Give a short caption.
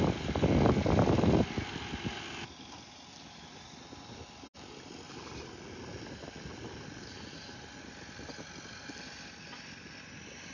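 Wind buffeting a phone's microphone.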